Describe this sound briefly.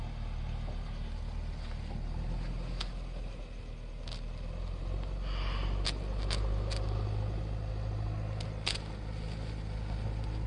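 Small children's sparkler burning with scattered sharp crackles, over a louder steady low rumble.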